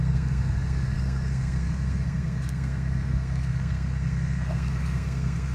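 A steady, low engine hum that stays even throughout.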